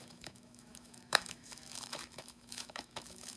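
Clear plastic shrink-wrap on a DVD case crinkling and tearing as fingers pull it off, in scattered crackles with one sharp snap about a second in and denser crackling near the end.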